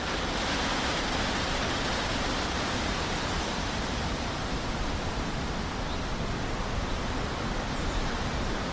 Linford Manor Park, Great Linford, Milton Keynes, UK - Windy day
Tascam DR05 placed on a bench, upwards towards the tall trees by the lake. Very windy day (dead kitten). At the end you can hear a plane approaching Luton.